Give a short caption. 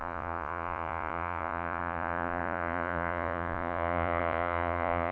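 Jet airliner's engines passing close.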